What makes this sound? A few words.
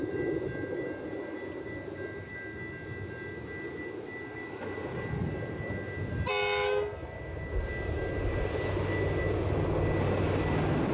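diesel railcar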